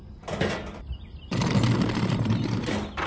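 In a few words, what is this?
toy tractor motor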